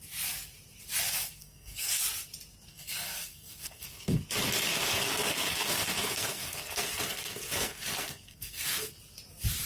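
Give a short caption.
Short broom sweeping a concrete floor.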